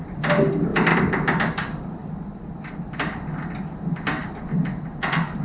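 Small clicks and rustles of stranded wires and a plastic twist-on wire connector being worked by hand, as the connector is twisted onto a bundle of wires. A busy patch comes in the first two seconds, then single short bursts about three, four and five seconds in.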